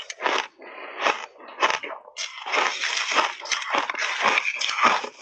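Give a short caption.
Shaved ice coated in matcha and milk powder crunched and chewed in big mouthfuls: a dense run of crisp crunches with a few brief pauses between bites.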